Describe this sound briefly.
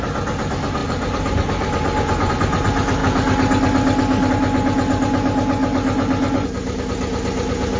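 Tractor's diesel engine running steadily.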